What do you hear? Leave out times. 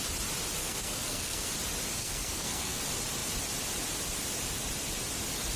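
Flash-flood torrent after a cloudburst: muddy water rushing and churning in a swollen mountain stream, a steady dense roar. A few brief low thumps stand out over it.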